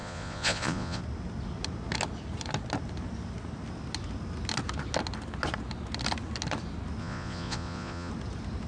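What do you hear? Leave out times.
Electric power-seat adjustment motor running with a faint steady hum while its side switch is held, with scattered sharp clicks from the switch and handling.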